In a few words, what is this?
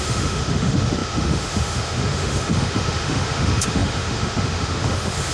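car blower fan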